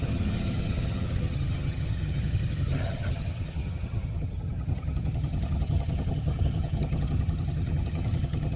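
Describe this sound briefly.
TGB Blade 1000 ATV's V-twin engine idling steadily just after being started.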